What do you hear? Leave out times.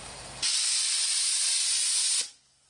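Steady rushing noise with a low hum.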